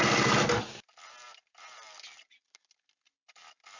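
Sewing machine running at speed, top-stitching a seam in upholstery swatch fabric, for about the first second, then cutting off suddenly; after that, near silence.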